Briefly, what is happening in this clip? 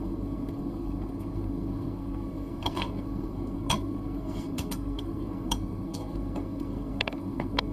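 Scattered light taps and clicks of kitchen work at a worktop, with a raw chicken breast being cut, stuffed and pinned, over a steady background hum.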